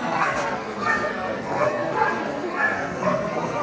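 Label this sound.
dog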